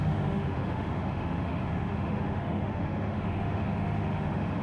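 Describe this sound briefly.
Massey Ferguson 385 tractor's diesel engine running steadily under load, driving a thresher, with the thresher churning along in a continuous loud drone.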